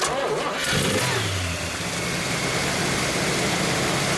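Chrysler 383 four-barrel V8 starting: it catches about a quarter second in, swells briefly, then settles into a steady, smooth idle.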